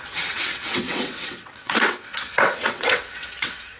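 Handling noise from someone working by hand overhead while standing on a wooden bed base: soft rubbing and scraping, with three sharp knocks about two, two and a half and three and a half seconds in.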